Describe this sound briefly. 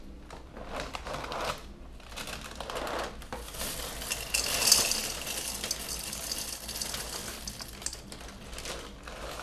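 Plastic liner bag of a Frosted Flakes cereal box crinkling and rustling as it is handled.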